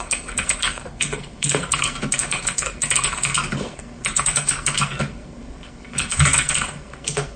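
Computer keyboard typing in quick bursts of keystrokes, with a brief pause a little past the middle.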